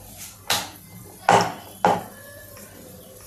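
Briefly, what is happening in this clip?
Wooden rolling pin knocking against a round wooden rolling board (polpat) as a sheet of dough is rolled and turned.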